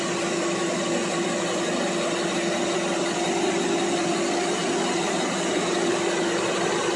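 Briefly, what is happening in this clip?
Ford police SUV idling: a steady, unchanging mechanical hum with a constant low tone.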